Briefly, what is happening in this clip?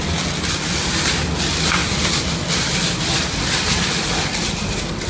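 Clear plastic accessory bag crinkling and rustling in the hands as it is handled and opened.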